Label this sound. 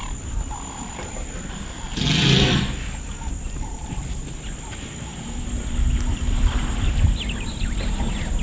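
elephant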